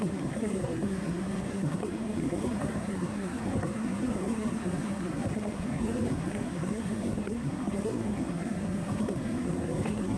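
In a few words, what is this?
rumble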